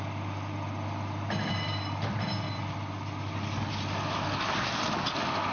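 John Deere hydraulic excavator's diesel engine running steadily under load as it tears into the building, with a short high metallic screech about one and a half seconds in. The noise of breaking material swells toward the end.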